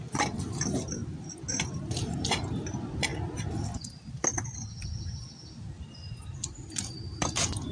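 Bricks being set down by hand and knocking against one another as a dry-stacked brick forge wall is built up: scattered short clinks and knocks, the loudest about half a second in.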